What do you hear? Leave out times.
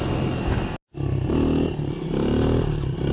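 Small-bore motorcycle engines running and revving, their pitch rising and falling.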